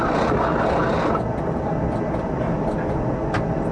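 Tram running along the street, heard from the driver's cab: a steady rumble of wheels on rails and running gear, louder and brighter for the first second and a half, with a single sharp click about three and a half seconds in.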